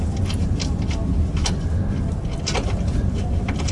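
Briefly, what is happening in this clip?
Irregular light metallic clicks and clinks of a hand tool loosening a 10 mm ground bolt in the car's engine bay.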